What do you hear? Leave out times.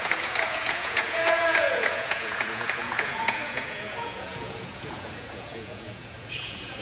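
Volleyball bouncing and being struck on a sports-hall floor amid players' shouts and calls, all echoing in the large gym.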